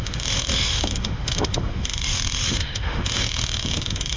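Fishing reel being cranked against a very heavy fish, its gears whirring steadily, under heavy wind rumble on the microphone.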